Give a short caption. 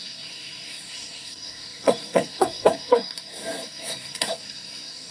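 Night insect chorus of crickets trilling steadily.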